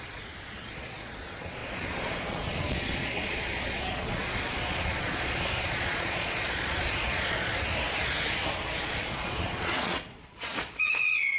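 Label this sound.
fireworks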